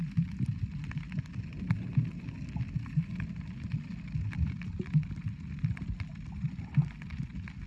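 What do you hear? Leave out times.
Muffled underwater sound picked up by a submerged camera over a coral reef: a low rumble of moving water with many small clicks and crackles.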